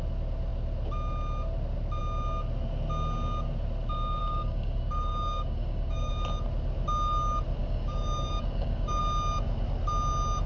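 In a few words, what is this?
reversing alarm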